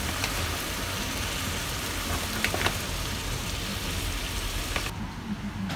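Water bubbling at a boil around sausages in a small rectangular pan, a steady hiss with small pops. It cuts off suddenly about four and a half seconds in, leaving only faint, soft handling sounds.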